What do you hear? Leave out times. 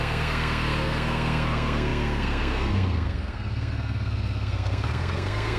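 Adventure motorcycle engines idling steadily at a standstill.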